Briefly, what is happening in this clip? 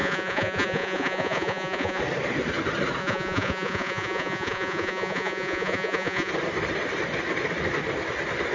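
Small waterfall: muddy stream water pouring steadily over a rock lip and splashing into a pool.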